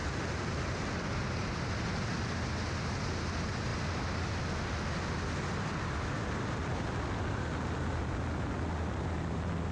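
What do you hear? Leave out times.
Single-engine light aircraft in flight: the engine and propeller make a steady low drone under heavy wind rush over a wing-mounted microphone.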